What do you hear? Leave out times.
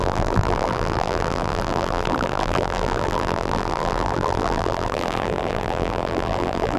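River water rushing and gurgling over rocks in a steady flow.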